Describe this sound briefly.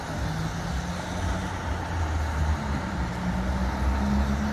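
Diesel engine of a Seagrave tractor-drawn aerial ladder fire truck running, its note rising and falling as it is revved, over steady street traffic noise.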